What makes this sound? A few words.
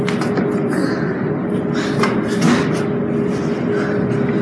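room noise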